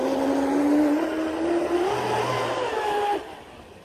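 Radio-controlled boat's motor whining under full throttle on a fast pass over the water, its pitch rising a little, with the hiss of the hull on the water beneath. The whine cuts off suddenly a little past three seconds in as the throttle is released.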